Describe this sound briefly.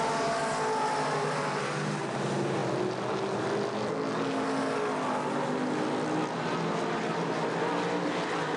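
A field of late model stock car V8 engines racing around an oval, several engines at once rising and falling in pitch as they lift for the turns and accelerate down the straights.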